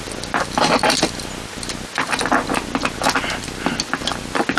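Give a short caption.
Small plastic transforming toy figure being handled, its hinged parts clicking and rattling in irregular clusters as limbs and panels are snapped into place.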